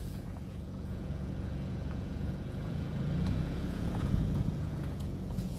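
A car engine running at low revs: a faint, steady low hum.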